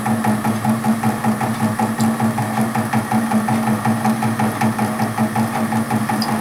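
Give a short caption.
Eggs boiling in a steel pot on a gas stove.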